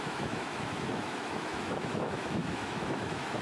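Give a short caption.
Steady rushing of a fast river, with wind buffeting the microphone.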